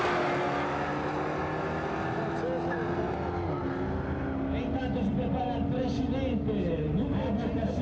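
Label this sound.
race car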